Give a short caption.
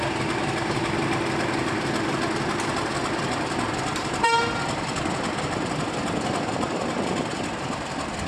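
British Rail Class 31 diesel locomotive running light with its engine running steadily.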